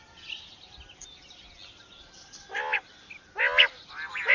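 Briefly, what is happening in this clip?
Quail calling over and over in short, sharp calls.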